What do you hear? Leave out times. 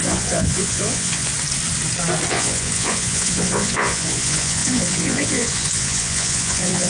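Slices of meat sizzling on a hot tabletop barbecue plate, a steady frying hiss, with a few sharp clicks along the way.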